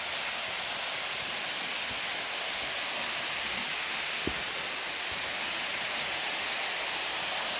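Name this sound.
waterfall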